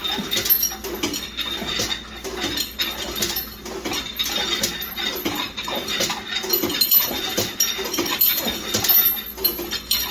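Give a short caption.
Home-gym cable machine worked through lat pulldown reps: the weight stack, chain and handle clink and rattle again and again as the weight is lifted and lowered, along with the lifter's heavy breathing with each rep.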